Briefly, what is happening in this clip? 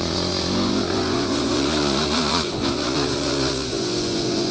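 Yamaha YFZ450 quad's single-cylinder four-stroke engine ridden hard, heard from on board: its pitch climbs and drops again and again as it accelerates, shifts and backs off for corners.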